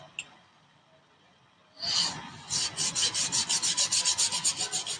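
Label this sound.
paintbrush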